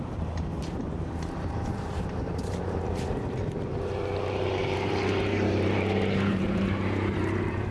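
A motor's steady droning hum that swells to its loudest about five to six seconds in and then eases off, like an engine passing by, over a wash of wind.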